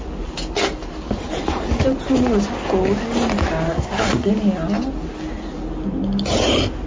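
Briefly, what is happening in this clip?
Utility knife blade cutting and scraping through packing tape and cardboard on a shipping box, in irregular scrapes and sharp clicks.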